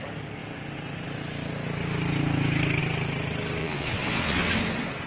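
Small motorcycle engine running as it goes by on the road. It swells to its loudest about halfway through, then fades.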